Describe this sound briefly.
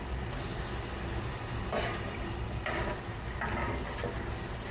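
French fries deep-frying in hot oil in a square pan on a gas burner, with a steady sizzle.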